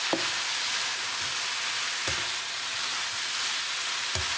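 Mie noodles with chicken sizzling steadily in a hot stone-coated wok as they are stirred and tossed with a slotted plastic spatula. The spatula knocks against the pan three times.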